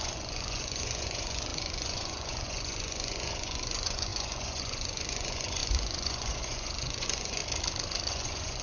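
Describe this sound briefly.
Motorised butterfly cat toy running, its small motor and gears making a steady fine rattling whir.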